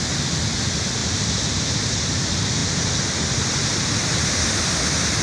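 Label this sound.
stream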